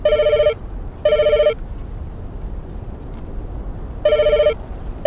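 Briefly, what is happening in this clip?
Telephone ringing in a double-ring pattern.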